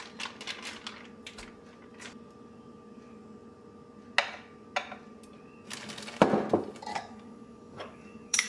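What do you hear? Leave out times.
Kitchen handling sounds: a metal spoon stirring and clinking against a glass measuring cup and bowl, with scattered knocks and taps.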